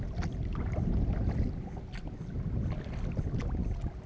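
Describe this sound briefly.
Wind rumbling on the microphone of a camera mounted on a paddled kayak, rising and falling in gusts, with small water splashes from the paddle strokes.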